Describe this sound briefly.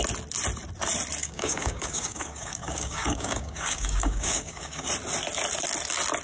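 Crinkling and rustling of confetti, paper bits and fluff as a hand rummages through a vacuum's clear plastic dust bin, clearing a clog. The sound comes in irregular bursts, with no motor running.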